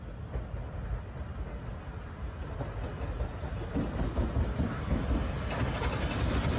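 C12 steam tank locomotive with its coaches approaching along the track, a low rumble that grows steadily louder, with sharp clicks starting near the end.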